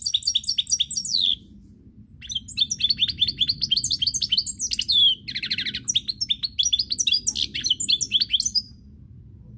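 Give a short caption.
Caged European goldfinch singing.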